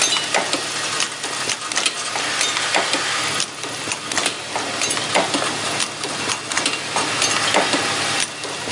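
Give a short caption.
Automatic handle-shank assembly machine running: a steady buzzing hum from its vibratory bowl feeders under frequent, irregular clacks of pneumatic cylinders and metal parts being fed and pressed together.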